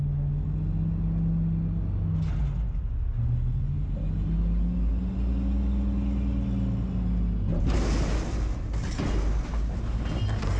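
Front-load garbage truck's engine revving up to drive the hydraulic arms as they lift a dumpster overhead, with a short hiss about two and a half seconds in. About eight seconds in, trash tips out of the container and crashes into the hopper, bags and cardboard thudding down to the end.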